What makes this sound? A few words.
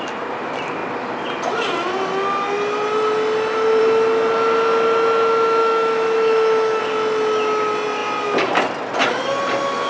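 bin lifter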